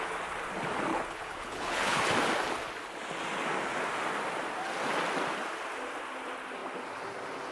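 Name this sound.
ocean waves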